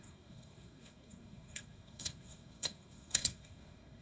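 Sequined fabric being handled: a few faint, crisp clicks and rustles in the second half, the loudest a quick double click near the end.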